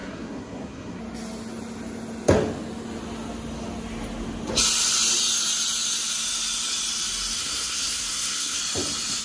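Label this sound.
compressed air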